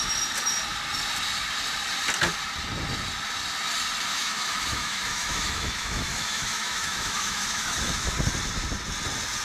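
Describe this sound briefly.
BR Standard Class 5 4-6-0 steam locomotive No. 73050 running slowly up to and alongside the listener: a steady hiss of steam over the uneven rumble and clank of the engine on the rails.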